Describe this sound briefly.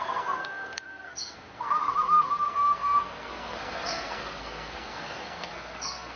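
Caged zebra dove (perkutut) singing.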